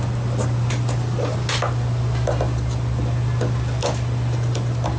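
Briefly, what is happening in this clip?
Small irregular metallic clicks and taps of internal snap ring pliers working a snap ring into the groove of a bearing housing, the ring not yet seated. A steady low hum runs underneath.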